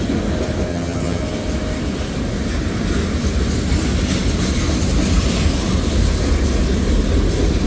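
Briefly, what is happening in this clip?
Freight cars of a mixed manifest train rolling past: a steady, loud rumble of steel wheels on the rails.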